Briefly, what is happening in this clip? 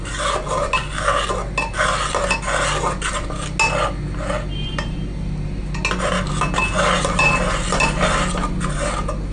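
A spoon stirring and scraping spice paste in a cooking pot as it is fried down for a curry base, with many small clinks and scrapes.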